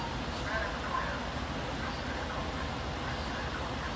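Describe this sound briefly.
Steady traffic and car-engine noise.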